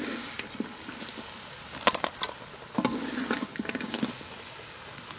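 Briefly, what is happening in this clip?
Metal spatula and spoon clinking and scraping against a wok and a steel serving tray as fried chicken and banana slices are dished out: scattered sharp clinks over a faint steady hiss.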